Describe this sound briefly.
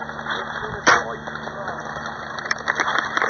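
Airsoft guns firing out in the field.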